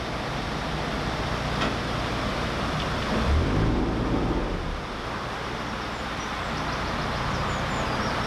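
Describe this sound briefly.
Narrowboat diesel engine running steadily while under way, a low hum under a rushing noise.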